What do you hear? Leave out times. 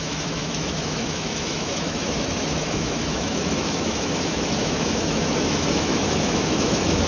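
Steady rain falling hard on wet paving, an even hiss of many drops.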